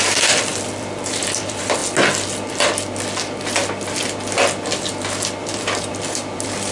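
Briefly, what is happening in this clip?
Cottage cheese being mashed and stirred by hand in a plastic bowl: irregular scrapes and light knocks of the utensil against the bowl, with a soft squishing of the curd mixture.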